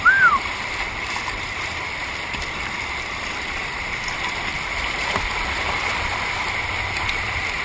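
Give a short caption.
Patapsco River running high in flood: a steady rush of fast-moving water around a kayak.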